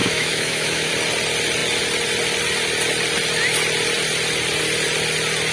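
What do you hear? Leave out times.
A machine running steadily, a constant hum that neither rises nor falls.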